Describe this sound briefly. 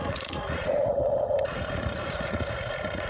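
Huina RC excavator's electric motors and gearboxes whining steadily as the upper body slews and the arm moves.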